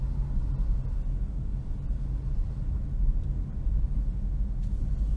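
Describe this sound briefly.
A car driving at a steady speed, its engine and tyres making a steady low rumble heard from inside the cabin.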